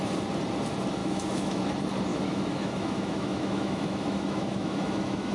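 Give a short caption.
Cabin noise inside an Airbus A320 on final approach: the steady rushing of airflow and its CFM56 turbofan engines, with a strong low hum and a faint high whine.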